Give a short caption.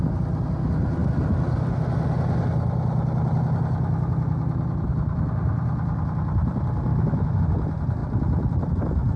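Engine of a 1981 Ford 9000 tandem-axle grain truck running steadily while its hydraulic scissor hoist raises the dump box.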